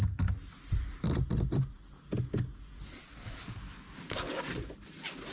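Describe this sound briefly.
A series of knocks and clunks in a car.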